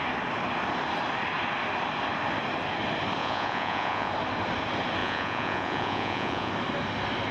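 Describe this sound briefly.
Boeing 737-800's CFM56-7B turbofan engines: steady jet noise from the airliner flying past in a display turn, holding an even level throughout.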